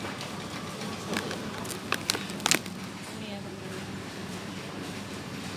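Supermarket background: a steady low hum with faint distant voices, and a few sharp clicks about one and a half to two and a half seconds in.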